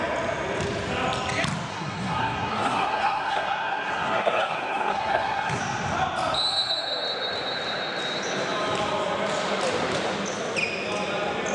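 Volleyball rally in a large sports hall: sharp hits of the ball, one of them a spike into the block about five and a half seconds in, under players' shouts and calls that echo round the hall.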